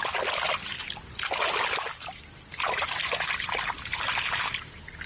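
A hand splashing and slapping shallow water in four bursts of a second or so each, with short pauses between them.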